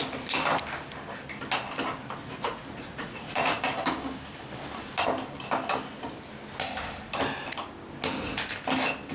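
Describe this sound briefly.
Repeated hammer strikes chipping at the concrete around an old water pipe exposed in a wall.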